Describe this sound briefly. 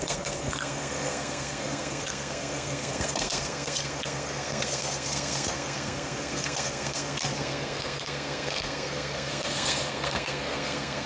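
Scattered plastic clicks and taps from handling a VHS cassette and its clamshell case.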